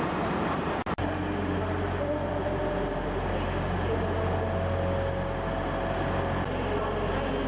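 LNER Class 43 HST diesel power car idling at the platform: a steady low engine hum with several held higher tones over it. It breaks off for an instant about a second in.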